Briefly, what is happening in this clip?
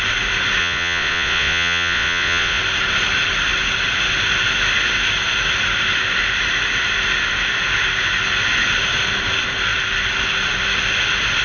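Steady rush of wind and engine noise from a sport motorcycle riding at highway speed, picked up by a bike-mounted camera.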